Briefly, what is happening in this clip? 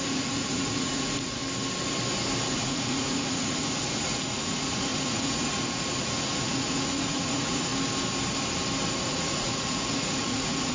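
Mazak ULTRA 650 CNC lathe running with a steady mechanical hum.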